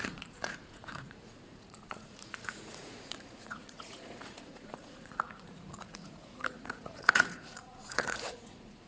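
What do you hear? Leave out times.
A puppy gnawing and crunching on a big bone, with irregular sharp crunches and cracks.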